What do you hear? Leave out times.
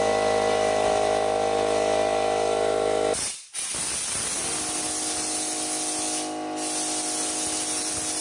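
Air-powered schutz-type spray gun spraying bedliner in a steady hiss, with an air compressor humming underneath.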